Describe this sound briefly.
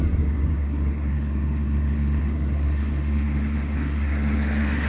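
Steady low rumble of engine and road noise from a car driving along a city road.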